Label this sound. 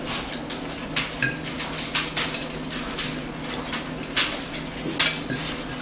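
cutlery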